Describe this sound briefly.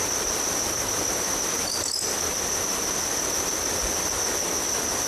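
Crickets trilling steadily in one continuous, finely pulsing high tone over a soft steady background noise.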